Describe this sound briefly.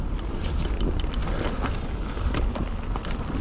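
Merida One-Sixty mountain bike descending a dirt trail: continuous tyre rumble and wind on the microphone, broken by frequent rattles and knocks of the bike over roots and bumps.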